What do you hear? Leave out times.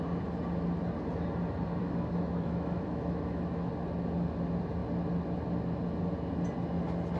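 A steady low machine hum with a fainter higher tone above it, over an even hiss.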